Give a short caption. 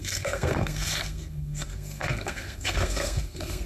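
Plastic blister pack of a carded Hot Wheels diecast car crinkling and crackling in the hands, with irregular small clicks as the glued-down blister is handled and pried at.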